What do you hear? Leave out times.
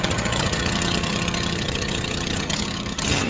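STIHL FS 130 brushcutter's 4-MIX four-stroke engine, freshly reassembled, started cold on the choke.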